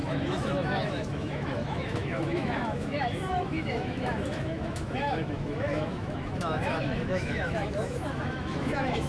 neoscenes: Farmers Market crepe stand